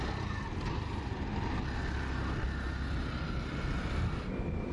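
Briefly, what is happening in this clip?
Wind buffeting the microphone with road rumble while riding a bicycle, a loud, steady, gusting low rumble.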